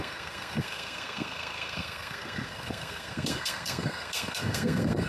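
Wind buffeting the microphone in irregular gusts, with a quick run of five or six sharp, high clicks about three and a half seconds in.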